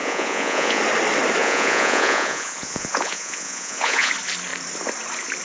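Shallow stream water rushing and swishing for about two and a half seconds, then dropping away suddenly to a quieter murmur of water with a few scattered light clicks and knocks.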